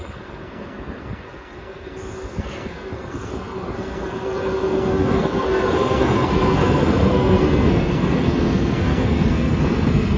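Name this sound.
freight train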